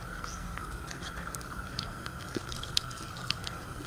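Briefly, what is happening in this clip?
Kangaroo chewing feed pellets out of a hand.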